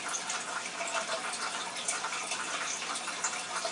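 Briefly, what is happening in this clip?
Aquarium water trickling steadily, with many fine crackles and drip-like ticks and a faint low hum underneath.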